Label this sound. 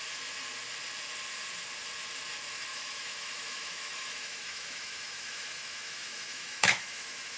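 camera self-timer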